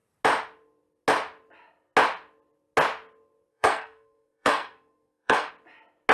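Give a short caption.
Hammer blows on a turned steel forming die, driving a ring of metal tube down over it to shape a rope thimble.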